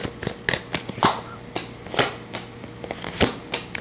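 A deck of tarot cards being shuffled by hand and cards drawn off it: irregular soft flicks and riffles, with two sharper snaps about one and two seconds in.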